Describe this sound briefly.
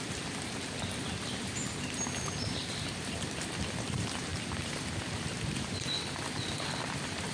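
Steady rain falling, with many single drops ticking close by.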